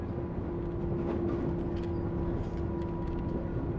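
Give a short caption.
Tobu 10000-series electric train heard from inside a motor car running along the line: a steady hum from the traction motors and gearing over the rumble of wheels on rails.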